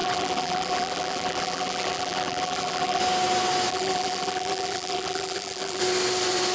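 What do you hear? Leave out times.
WPC plastic profile extrusion line running: a steady machinery drone of motors and fans.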